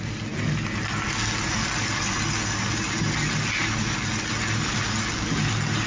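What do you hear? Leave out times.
Milk-and-sugar mixture sizzling as it is poured onto bread crumbs fried in ghee in a hot pan, while a silicone spatula stirs the crumbs. The sizzle fades slowly as the flame is on low.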